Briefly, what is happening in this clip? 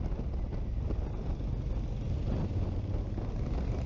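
Honda Africa Twin's parallel-twin engine running at road speed, with wind noise.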